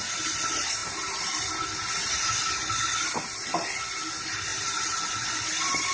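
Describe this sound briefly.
Large vertical band saw ripping a slab of medang wood: a steady, loud hiss of the blade cutting through the timber.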